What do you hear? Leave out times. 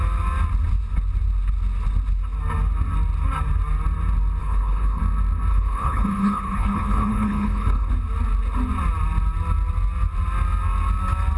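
Racing Dacia Logan's engine heard from inside the cabin under hard driving, its pitch climbing and dropping again and again through the gears, over a heavy low rumble.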